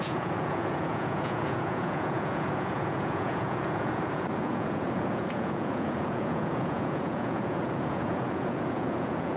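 Steady, loud noise of a jet airliner's cabin in flight: engine and airflow noise, with a few faint clicks.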